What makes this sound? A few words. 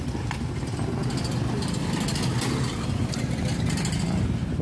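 motorcycle engine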